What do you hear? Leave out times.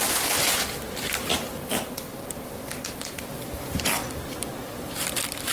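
Crinkling and rustling of pads and bedding as small puppies move about on them.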